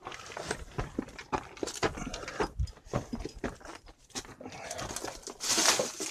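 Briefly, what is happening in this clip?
Footsteps crunching over loose stone rubble and dry dead leaves in a cramped underground passage, as a run of irregular crackles.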